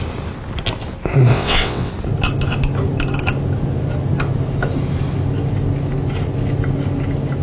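Small metal clicks, taps and scrapes of a screwdriver and a pointed tool working against the parts of a cast-iron hand plane as it is put back together, with a couple of louder clinks about a second in. A low steady hum comes in about two seconds in.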